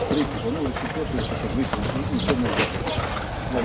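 Outdoor background of people talking indistinctly, with birds calling, among them cooing pigeons or doves.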